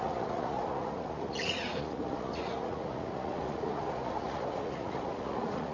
stansted airport, baggage claim
baggage belt noise.
recorded july 18, 2008.